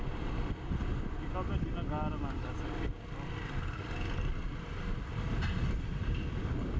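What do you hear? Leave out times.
CFMoto NK250 single-cylinder motorcycle engine running while riding, with wind noise on the microphone.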